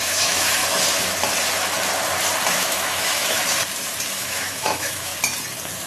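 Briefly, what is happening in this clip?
Beaten eggs sizzling in hot vegetable oil in a metal kadai, with a metal spatula scraping and stirring them as they fry and scramble.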